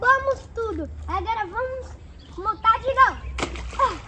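Children's voices talking and calling out, with a short splash of water near the end.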